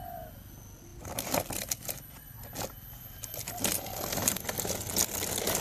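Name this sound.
toy truck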